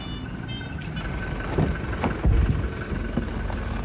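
A car door being opened by its handle, with latch clicks and then a heavy thump about two and a half seconds in, followed by a low rumble.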